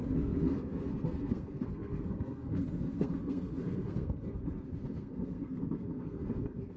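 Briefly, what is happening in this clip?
Passenger train running at speed, heard from an open window of a coach.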